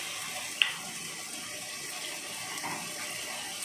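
A metal spoon stirring tamarind pulp in a small glass bowl, scraping and clicking lightly against the glass a few times over a steady hiss.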